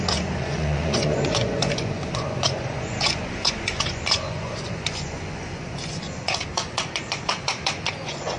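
Metal spoon clicking against a plastic feeding bowl while food is scooped and shaken out: scattered clicks, then a quick run of about eight near the end. A low rumble underneath fades over the first couple of seconds.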